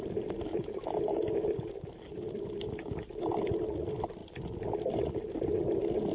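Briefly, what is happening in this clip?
Underwater sound picked up by a snorkeler's camera: water swishing and gurgling around the camera in slow surges, over a steady low hum, with scattered sharp clicks throughout.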